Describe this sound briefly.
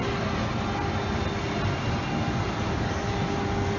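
ATC CNC router spindle running and milling MDF door panels: a steady whine over dense, continuous machine noise.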